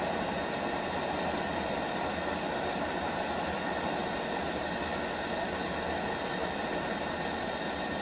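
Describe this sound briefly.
MAPP gas plumbing torch burning with a steady, continuous flame noise, heating a hardened drill rod in a vise toward red hot for bending.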